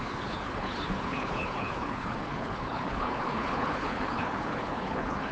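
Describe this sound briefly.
Street ambience: a steady hum of traffic on the road alongside, growing slightly louder.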